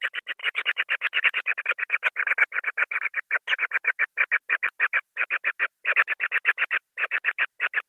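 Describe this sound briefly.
Kingfisher nestling calling.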